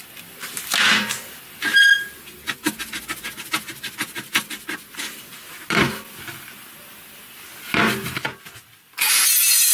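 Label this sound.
table saw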